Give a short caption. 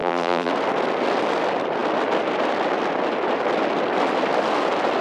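Eurofighter Typhoon's twin EJ200 turbofan engines at approach power as the jet comes in to land, a steady, even jet roar.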